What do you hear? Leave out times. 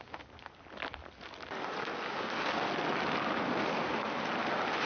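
Cars pulling away across a wet gravel and asphalt yard, with tyre hiss on the wet ground and crunching gravel. It starts with a few faint clicks.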